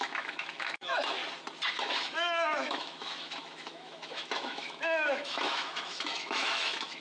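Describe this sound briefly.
Tennis points on a clay court: sharp racket-on-ball strikes and ball bounces at irregular intervals, with several short, pitched vocal cries from the players on their shots.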